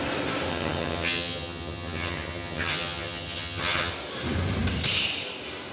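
Several sharp knocks, roughly a second apart, over a steady rumbling background noise.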